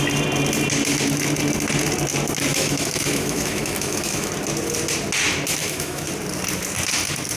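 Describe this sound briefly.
Fire burning hot inside a tandoor oven, crackling and popping irregularly as sparks fly up, over a low steady hum.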